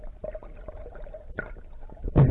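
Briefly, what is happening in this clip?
Muffled underwater sound from a camera submerged in the sea: water sloshing and gurgling against the housing, with scattered knocks and thumps and a steady faint tone underneath.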